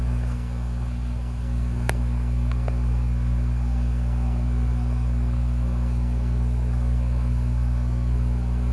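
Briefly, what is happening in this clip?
Steady low hum with a faint hiss, broken by a few faint scattered clicks.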